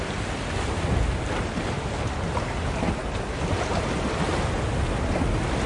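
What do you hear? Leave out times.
Ocean waves splashing on a shore: a continuous rush of surf.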